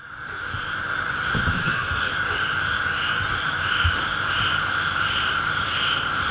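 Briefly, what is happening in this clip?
Insects chirping.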